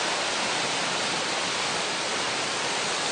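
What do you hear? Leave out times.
Steady wash of small waves breaking and running up a sandy, pebbly shore.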